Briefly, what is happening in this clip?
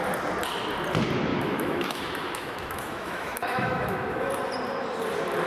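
Table tennis ball clicking sharply off rackets and the table during a rally, a few separate hits.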